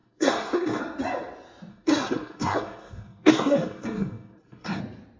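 A person coughing hard in four bouts about a second and a half apart, each bout two or three harsh coughs that die away.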